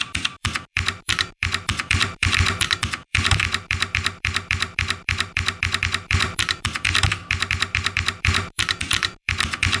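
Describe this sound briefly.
Typing on a computer keyboard: rapid runs of keystrokes with brief pauses between them.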